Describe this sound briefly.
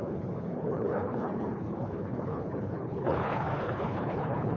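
Steady jet-aircraft engine noise.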